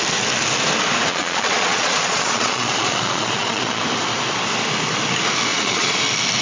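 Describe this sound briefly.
Model trains running on the layout's track.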